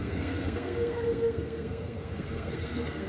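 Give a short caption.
Amtrak passenger train passing close at speed.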